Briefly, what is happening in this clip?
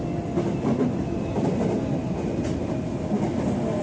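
Tobu 70000 series electric train running on the rails, heard from the driver's cab as it slows into a station: a motor whine falling slowly in pitch over a steady rumble, with scattered wheel clicks over rail joints.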